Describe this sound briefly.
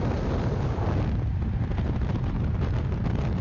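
Steady low rumble of road and wind noise from an open Cobra-style roadster driving at motorway speed.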